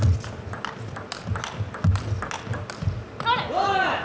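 Table tennis ball clicking sharply off bats and table in a rally, about three to four clicks a second, with soft thuds of footwork underneath. Near the end a voice calls out.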